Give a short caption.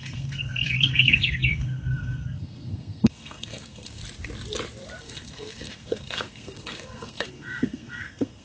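Outdoor birdsong.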